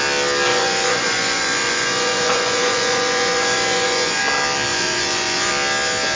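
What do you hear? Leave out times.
Electric dog grooming clippers run steadily, a constant buzzing hum, as they shave the hair on a dog's ear.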